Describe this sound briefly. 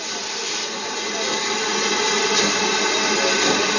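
BR Standard Class 9F steam locomotive No. 92214.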